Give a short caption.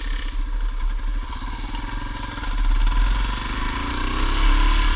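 Dirt bike engines running along a gravel road, with wind rumble on the microphone.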